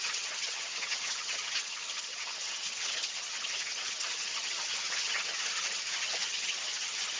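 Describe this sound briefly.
Steady splashing hiss of falling water from a small waterfall trickling over a rock ledge onto the rocks below.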